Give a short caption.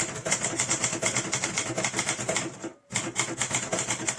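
1948 Hermes 2000 manual portable typewriter being typed on: fast runs of key strikes, the typebars hitting the platen, broken by short pauses.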